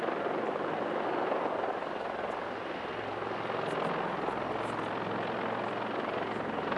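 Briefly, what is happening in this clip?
A pair of Royal Navy AgustaWestland Wildcat HMA.2 helicopters flying by, with a steady noise from their rotors and twin turboshaft engines.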